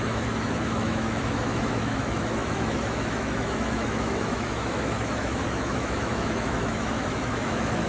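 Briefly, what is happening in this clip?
Machinery of a PET bottle recycling line running: a steady, even industrial din with a constant low hum from the electric motors, conveyor and crusher, and no separate knocks or strikes.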